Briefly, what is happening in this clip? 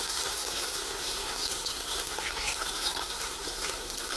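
Battered fish pieces deep-frying in hot oil in an aluminium wok: a steady sizzle, with a few short sharp clicks.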